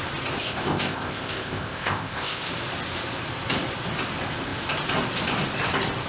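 Many weaned piglets' hooves clattering on slatted barn flooring as the group trots through: a continuous rattle of quick small steps, with a steady low hum underneath.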